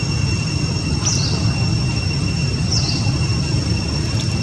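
Outdoor ambience: a steady low rumble under a thin, steady high whine, with a short, high, falling chirp twice, about a second and a half apart.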